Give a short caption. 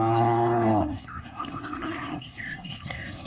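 Calf mooing.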